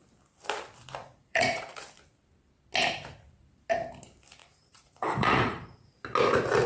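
Frozen strawberry pieces dropped a few at a time into the plastic bowl of a mini food chopper, each landing with a hard clunk about a second apart. Near the end comes a quick cluster of louder plastic knocks as the lid is fitted onto the bowl.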